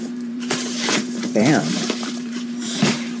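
A paper envelope being handled and closed up, with light rustling, a few soft ticks and one sharp click a little over two and a half seconds in, over a steady low hum.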